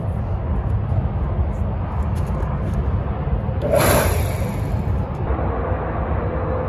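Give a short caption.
Log splitter's electric motor and hydraulic pump running with a steady low hum.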